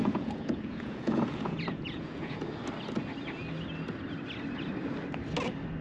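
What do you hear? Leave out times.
Scattered light clicks, knocks and scrapes of fishing gear being handled aboard a plastic fishing kayak.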